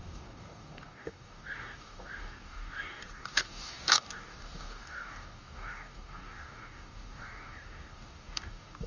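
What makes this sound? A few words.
boat motor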